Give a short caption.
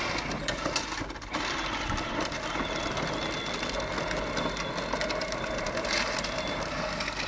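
Peg Perego ride-on toy tractor, running on an upgraded 18-volt battery, driving over concrete: its electric motor and gearbox run while the hard plastic wheels rumble and crunch on the road. The sound gets gradually quieter as the tractor drives away.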